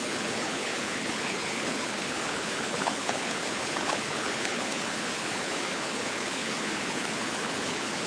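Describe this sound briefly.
Steady rain falling on the forest's leaves and undergrowth, a constant even hiss. A few faint taps sit over it, with one sharp click late on.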